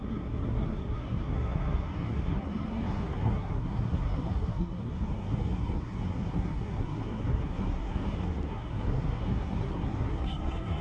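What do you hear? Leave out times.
Motor scooter riding in city traffic, heard from a camera mounted on the bike.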